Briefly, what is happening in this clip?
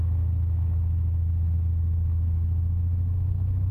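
A light high-wing airplane's engine running at high power, heard from inside the cabin during the takeoff roll.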